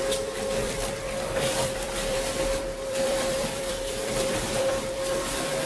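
A machine running steadily: a constant mid-pitched whine over a dense mechanical noise.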